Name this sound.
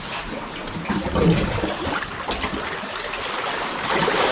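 water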